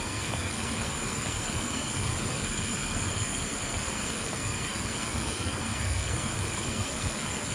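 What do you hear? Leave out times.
Steady chorus of forest insects: a continuous high shrill buzz with a faster pulsing trill under it.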